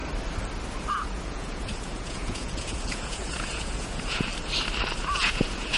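Footsteps crunching in snow, a walker and a small dog on a leash, growing stronger in the second half. Two short high calls sound about four seconds apart.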